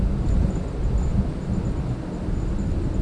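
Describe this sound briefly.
Coach engine and road noise inside a moving bus cabin: a steady low rumble with an engine hum, broken by a few brief clicks and rattles.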